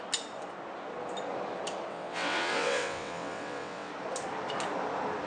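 Brake caliper piston compressor tool being worked by hand against the pads, pushing the caliper piston back into its bore. Sharp metal clicks come a few at a time, with a short rasp about two seconds in.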